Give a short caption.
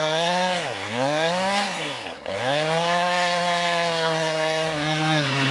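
Two-stroke chainsaw running at high revs while cutting through a felled log. Its pitch dips again and again as the chain bogs in the cut.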